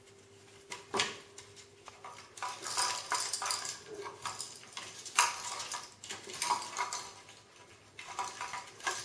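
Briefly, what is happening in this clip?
Kittens pawing and scrabbling at a box toy with holes on a tile floor: repeated clattering, knocking and scraping as the box is shoved about.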